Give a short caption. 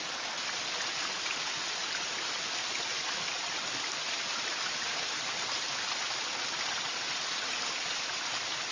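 Waterfall: a steady, unchanging rush of falling water with a bright hiss.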